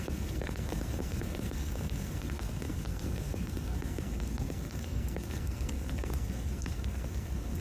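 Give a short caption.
Rain pattering on an umbrella.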